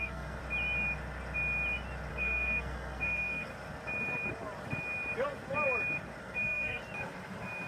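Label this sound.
backup alarm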